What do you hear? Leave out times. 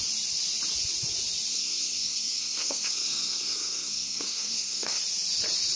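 Insects drone steadily at a high pitch, with scattered footsteps on the path.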